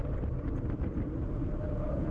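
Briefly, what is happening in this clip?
Wind rushing over the microphone on a fast downhill bicycle ride, a steady, loud rumble with a faint hum running through it.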